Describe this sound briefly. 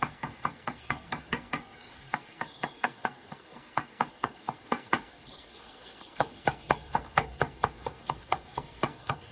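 Knife chopping on a cutting board.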